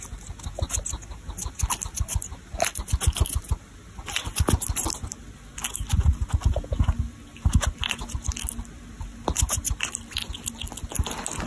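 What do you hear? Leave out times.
Hedgehog chewing a quail egg: rapid, irregular crunchy clicks of its jaws, in runs broken by short pauses.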